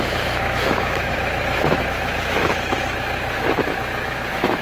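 Footsteps crunching in deep fresh snow, an uneven series of soft crunches, over a steady low rumble.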